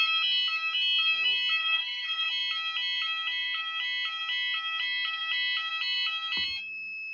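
Fire alarm sounders on a Gent Xenex conventional panel sounding a fast alternating two-tone alarm, set off by a Gent optical smoke detector going into alarm on test smoke, which shows that the new detector works. The alarm stops about six and a half seconds in, one high tone lingering briefly.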